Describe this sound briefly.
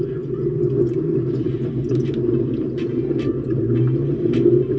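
Race car engines running on a nearby racetrack, heard as a steady low rumble.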